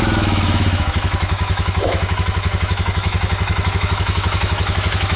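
Royal Enfield Himalayan's single-cylinder engine idling with a quick, even beat.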